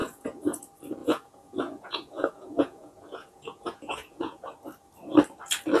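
Close-miked chewing of a mouthful of crispy fried bammy (cassava flatbread): a quick, uneven run of small wet mouth clicks and smacks, a few a second, growing denser and louder near the end.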